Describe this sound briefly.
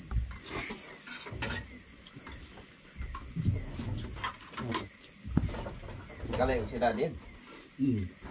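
Steady high-pitched chorus of crickets trilling at night, with scattered light knocks and clinks of plates and a serving pot.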